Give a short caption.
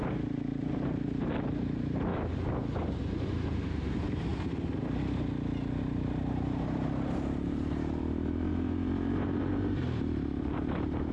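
Motorcycle engine running at cruising speed, with wind noise on the microphone and occasional short knocks.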